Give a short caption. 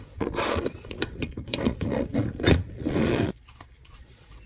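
Small parts of a 3D-printer bed assembly being handled and fitted together by hand.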